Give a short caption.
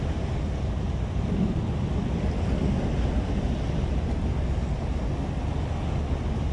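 Small ocean waves washing in among rocks and splashing over them at the shoreline, a steady wash of surf.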